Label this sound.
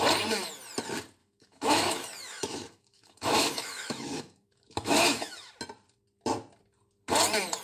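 immersion blender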